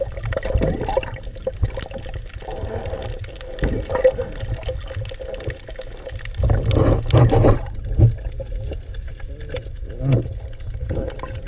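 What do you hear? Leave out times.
Muffled underwater water movement heard through a diving camera's housing, with a constant low rumble and swishing.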